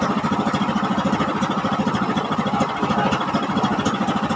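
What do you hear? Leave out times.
An engine running steadily at a constant speed, with no revving or change in pitch.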